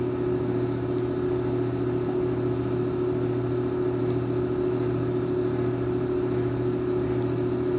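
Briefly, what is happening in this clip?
Steady, even hum of a small reef aquarium's running equipment, with a low mains-type drone under a higher hum.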